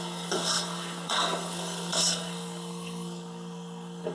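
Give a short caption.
Kitchen utensils clinking and knocking against a pan and plate in about seven short, irregular strikes.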